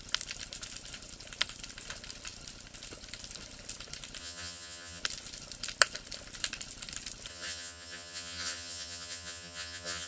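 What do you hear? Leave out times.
Underwater crackle of snapping shrimp: a dense, steady patter of small clicks with a few sharper, louder snaps.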